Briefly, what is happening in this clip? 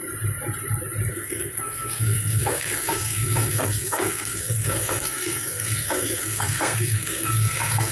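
Sliced onions sizzling in hot mustard oil in a non-stick kadhai, being fried to light brown. A slotted spatula stirs them, scraping and clicking against the pan over and over.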